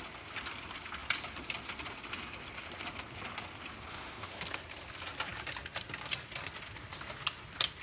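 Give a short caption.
Hail falling on a wooden deck and the lid of a plastic storage bin: a steady wash of rain noise with irregular sharp clicks of hailstones striking, a few of them much louder.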